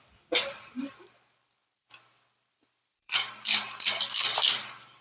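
Close-up crunching of crispy fried pig ear being chewed, a quick run of sharp crunches about four or five a second that starts about three seconds in; a few soft mouth sounds come before it.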